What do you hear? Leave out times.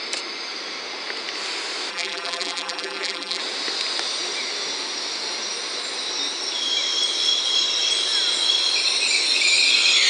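N700S Shinkansen train rolling slowly into a platform.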